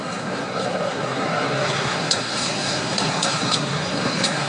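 Steady low vehicle hum heard from inside a car cabin, swelling slightly over the first second or two. A few sharp faint clicks sound over it, the loudest about two seconds in.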